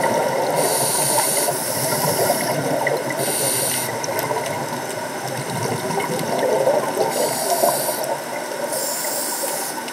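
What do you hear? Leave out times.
Scuba diver's regulator breathing underwater.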